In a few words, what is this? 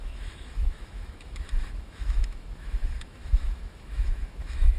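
footsteps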